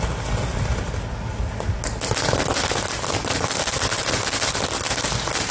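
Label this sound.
firework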